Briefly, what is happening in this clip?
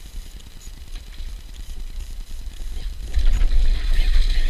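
Fishing rod cast out over a pond.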